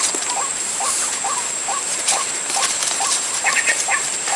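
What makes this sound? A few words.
ticking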